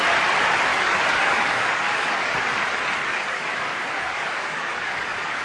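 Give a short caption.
Audience applauding.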